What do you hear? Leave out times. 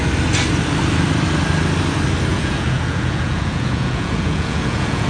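Steady motor-vehicle engine noise, like nearby road traffic, with a few sharp clicks.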